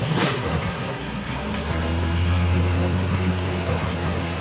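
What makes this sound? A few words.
wheel loader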